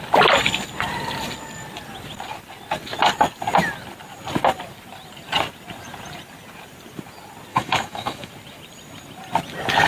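Footsteps on a wet, muddy dirt road: short wet steps at an uneven pace, roughly one a second.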